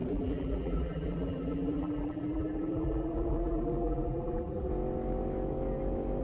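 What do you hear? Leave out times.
Sport motorcycle engine pulling through a gear.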